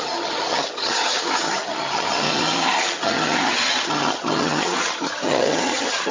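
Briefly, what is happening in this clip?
Dirt bike engine revving up and down over and over as it is ridden hard on a rough trail, its pitch rising and falling in quick sweeps.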